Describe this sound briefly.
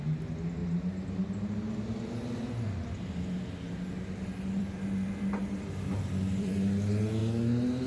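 City road traffic: engines of passing vehicles running steadily.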